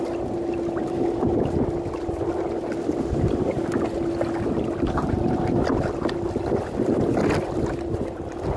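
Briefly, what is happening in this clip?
Water splashing against the hull as a gaffed yellowfin tuna thrashes at the side of the boat.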